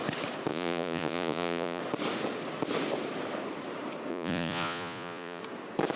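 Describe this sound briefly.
A 96-shot consumer firework battery (cake) firing.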